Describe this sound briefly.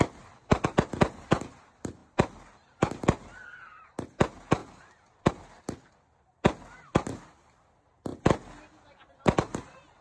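Fireworks going off: a run of sharp bangs and crackles at irregular intervals.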